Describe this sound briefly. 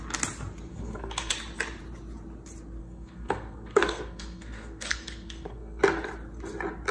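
Plastic toy bolts, nuts and a toy drill clicking and knocking against a wooden toy tool bench's pegboard as they are turned and moved, in scattered irregular clicks.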